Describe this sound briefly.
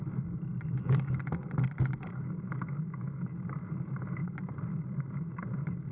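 Steady rumble and wind noise of a mountain bike riding up rough village streets, with a few sharp clicks and knocks.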